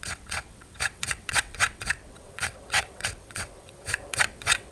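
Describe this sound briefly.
Lamzu Maya gaming mouse scroll wheel being rolled, its encoder ticking notch by notch in quick runs with short pauses between. The ticks are crisp and even, with no crunching.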